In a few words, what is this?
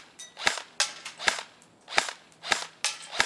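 airsoft gun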